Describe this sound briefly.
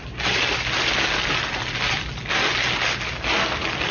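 Clear plastic bags crinkling and rustling as they are handled and rummaged through, uneven, with a few short pauses.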